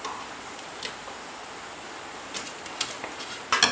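Light clicks and rattles of hands handling a computer power supply's wire bundle and metal case, a few scattered at first, then a louder cluster of sharp clicks near the end.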